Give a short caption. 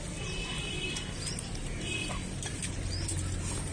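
Scattered light clicks and clinks of steel bowls, plates and spoons during a meal, with small birds chirping now and then over a low steady hum.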